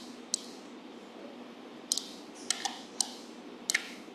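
Scattered clicks at a computer, keyboard keys and mouse buttons, about eight sharp clicks, some in quick pairs, over a faint steady background hiss.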